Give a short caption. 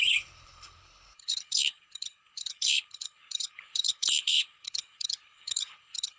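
Rufous-browed wren singing: four bursts of rapid, tumbling high notes.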